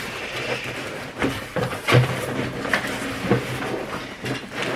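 Cardboard box and plastic packing material being handled and rummaged through by hand during unpacking: irregular rustling and crinkling with a few sharp knocks of cardboard.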